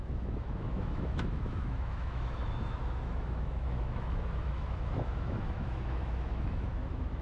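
Steady low engine and traffic rumble, with a short sharp click about a second in.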